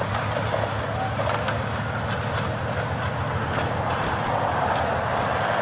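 HO-scale model freight cars rolling slowly along the track, a steady rumble of small metal wheels on rail with faint clicks at the rail joints.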